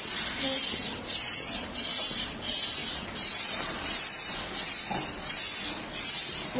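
Hand air pump worked in steady strokes to inflate a balloon: a rush of air hissing out with each stroke, about three strokes every two seconds.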